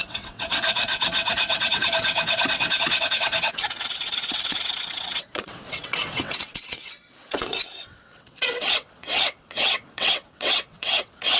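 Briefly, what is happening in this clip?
Hand hacksaw cutting a metal bar clamped in a bench vice, a loud steady rasp with a short pause, after light taps and scratches of marking out.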